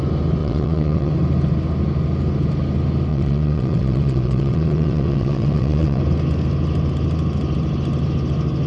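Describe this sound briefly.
Robinson R44 helicopter's six-cylinder piston engine and rotors running steadily under power as it lifts off and climbs, heard from inside the cabin as a loud, unbroken drone.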